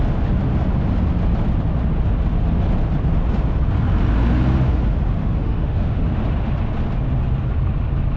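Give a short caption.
Cockpit sound of a Piper J3 Cub's 65-horsepower engine and propeller running, with heavy wind noise, through a three-point crosswind landing and rollout on the runway.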